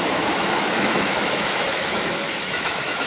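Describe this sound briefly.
Electric commuter train running along a station platform, its wheels clattering over the rail joints as it draws away and fades.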